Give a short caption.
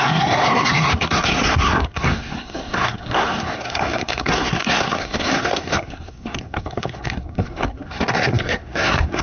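Cardboard trading-card box being handled and opened: the flaps and sides rubbing and scraping.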